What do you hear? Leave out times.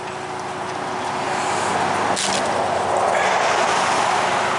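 Cordless drill spinning a wire brush to clean the gunk off the threads of a brake caliper bracket bolt: two long, loud, steady runs with a short stop between, the pitch sagging as the first run winds down. Before it, a rush of noise swells and fades.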